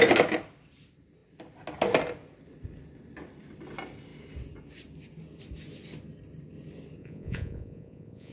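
A utensil scraping and knocking against a nonstick frying pan: a loud scrape right at the start, another about one and a half seconds in, then a few light knocks.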